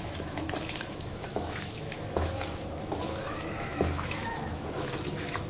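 Wet, soft squishing and faint irregular clicks of raw Bombay duck fish being turned and rubbed by hand in a spice and gram-flour coating in a metal bowl, with a couple of slightly louder knocks against the bowl.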